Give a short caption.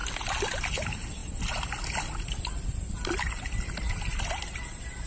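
Hands splashing and sloshing in shallow water while groping along the muddy bottom, faint overall.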